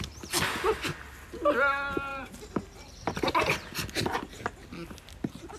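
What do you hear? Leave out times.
Goats bleating, about five separate wavering calls spread out, with quieter pauses between them.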